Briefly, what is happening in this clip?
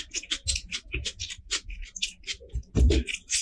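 Close-miked chewing and wet mouth sounds, with squelching as fingers tear curried meat off a large mutton bone, and a few low thumps.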